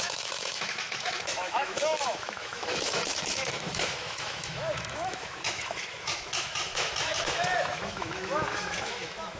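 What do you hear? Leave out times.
Paintball markers firing.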